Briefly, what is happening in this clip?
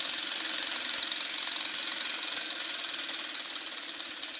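Scratch-built two-cylinder solenoid engine running fast, its 12-volt long-stroke solenoid plungers, push rods and roller rockers making a rapid, steady clatter.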